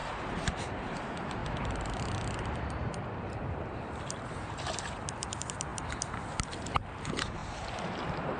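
Wind rumbling and buffeting on the microphone, with scattered light clicks through the middle.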